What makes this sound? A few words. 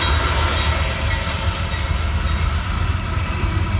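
freight train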